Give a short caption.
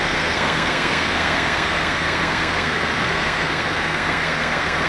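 Steady rush of airflow over the onboard camera of a radio-controlled FPV glider in flight, with a faint steady low hum underneath.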